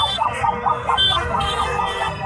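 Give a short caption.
Several sirens sounding at once.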